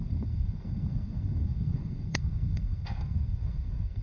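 A sharp click about two and a half seconds in, followed by two lighter clicks, as the folding trigger of a small Belgian .22 Short pocket revolver is worked, over a steady low rumble of wind on the microphone.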